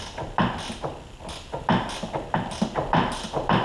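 A 13mm ratcheting box wrench working a strut-top mount nut: a string of sharp metal clicks and taps, irregularly spaced, each with a short ring.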